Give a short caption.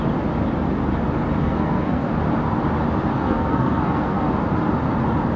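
Steady distant rumble of a freight train rolling past.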